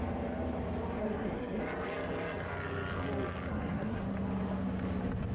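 Race pickup trucks' engines running loudly as they lap a paved oval, the engine pitch rising and falling as trucks pass.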